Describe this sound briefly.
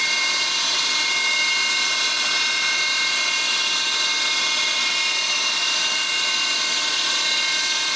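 CNC milling machine spindle running a small end mill that cuts a bearing tang slot into a Lotus 907 aluminium main bearing girdle. It makes a steady high-pitched whine of several tones over the hiss of cutting.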